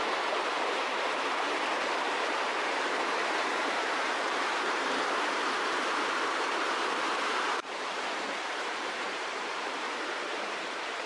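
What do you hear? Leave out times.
Mountain stream rushing over rocks, a steady wash of water noise.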